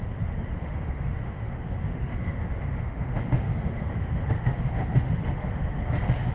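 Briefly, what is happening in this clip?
Strong wind buffeting the microphone: a heavy, steady low rumble.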